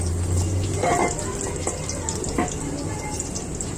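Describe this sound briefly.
Flour-coated marinated chicken pieces frying in oil in a pan: a steady sizzle with fine crackling.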